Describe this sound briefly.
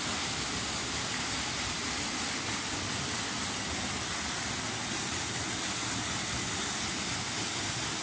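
Small waterfall splashing into a shallow pool: a steady, even rush of falling water.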